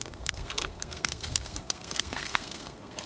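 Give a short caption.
Small campfire of split wood burning, crackling with irregular sharp pops.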